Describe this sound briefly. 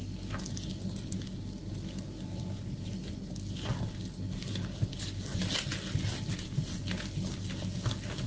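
Spatula stirring flour into an egg-and-sugar batter in a glass bowl: faint scraping, with occasional sharp clicks of the utensil against the glass.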